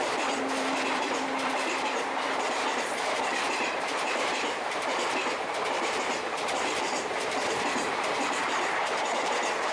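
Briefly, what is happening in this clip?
Coaches of an express rushing past at about 95–100 km/h.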